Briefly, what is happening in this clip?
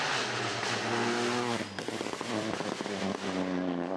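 Peugeot 208 Rally4 rally car's engine revving hard, its pitch rising and falling through gear changes as it drives the bends, heard in three stretches with brief breaks between them.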